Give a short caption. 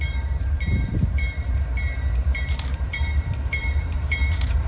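A train approaching, its low rumble growing steadily louder.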